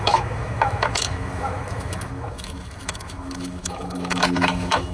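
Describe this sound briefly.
Scattered light metallic clicks and jingles of a 10mm socket wrench and loose steel cover bolts being handled as the bolts are taken out.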